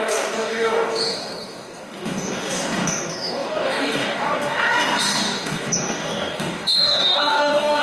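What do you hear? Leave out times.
Basketball game in a gym: the ball bouncing on the hardwood court amid players' and spectators' calls and shouts, echoing in the hall.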